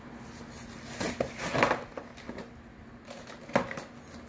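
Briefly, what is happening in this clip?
A Hot Wheels monster truck toy's cardboard box with a plastic window being handled and pried open by hand.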